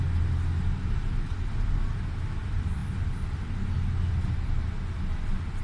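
Steady, loud low rumble of a running vehicle.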